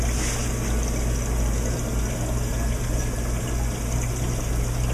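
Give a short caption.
Reef aquarium's running equipment: a steady low hum with water trickling and splashing, as from the pumps and overflow.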